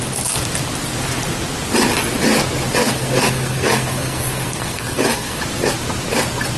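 A person biting into and chewing a crisp baked pastry stick. There is a faint crunch a little under half a second in, then a close run of crisp crunches, thinning out toward the end.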